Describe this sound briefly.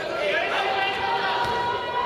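A basketball dribbled on a wooden gym floor during play, heard as sharp bounces among players' and bench shouts that echo in a large gym hall.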